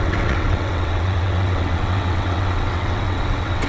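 Honda Fan 160 motorcycle's single-cylinder engine running steadily, an even low hum that does not change in pitch.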